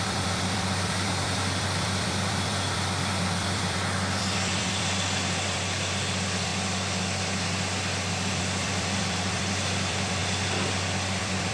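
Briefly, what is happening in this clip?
Borewell drilling rig running steadily: the low hum of its engine and air compressor under a loud rush of compressed air blowing water and rock cuttings up out of the bore.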